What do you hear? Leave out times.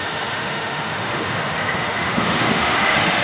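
Southwest Boeing 737-800's CFM56 jet engines spooling up for the takeoff roll: a rising whine over a steady jet rush that grows louder as the airliner accelerates toward the listener.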